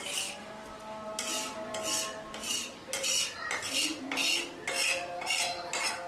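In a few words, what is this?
spatula scraping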